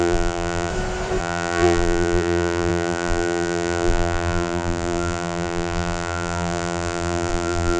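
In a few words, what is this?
machine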